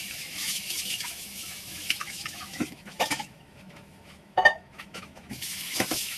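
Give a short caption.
Fennel blanching in a pan of boiling water: a faint steady hiss with a few sharp taps of a wooden spoon against the pan.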